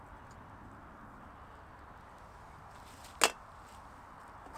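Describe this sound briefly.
Small titanium wood-burning firebox stove being loaded with twigs and lit: scattered sharp snaps and clicks of sticks being broken and dropped into it.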